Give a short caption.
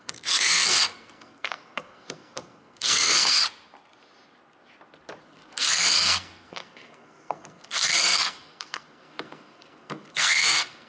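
Cordless power driver backing Phillips-head screws out of a shipping crate lid.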